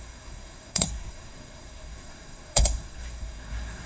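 Computer mouse button clicks: a short click about a second in and another near three seconds, over faint low room hum.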